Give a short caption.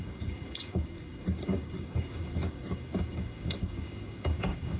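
Light clicks and taps of a motorbike GPS handlebar mount's ball-and-socket arm and clamp being handled and fitted together by hand.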